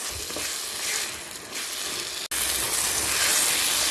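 Meat frying in a berbere and onion sauce in a pan, sizzling while a wooden spatula stirs through it. The sizzle jumps suddenly louder a little over halfway through.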